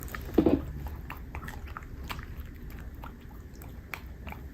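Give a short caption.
Miniature dachshund eating a summer vegetable salad of cucumber and tomato pieces, with many small crunches and bites as it chews.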